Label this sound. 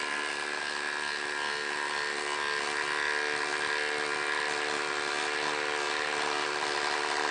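impact driver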